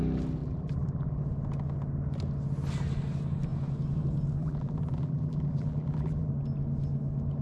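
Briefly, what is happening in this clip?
Motorboat engine running steadily.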